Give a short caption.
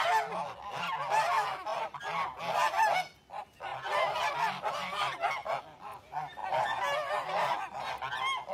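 A flock of domestic geese honking without a break, many calls overlapping, with a brief lull late on.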